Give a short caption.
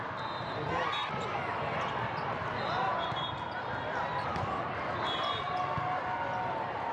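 Echoing hall of a volleyball tournament: a wash of players' and spectators' voices with the thuds of volleyballs being hit and bounced on several courts.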